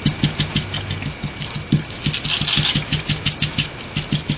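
Felt-pad alcohol ink applicator dabbing onto aluminium foil laid over a tag, stippling the ink: a run of light, quick taps, several a second.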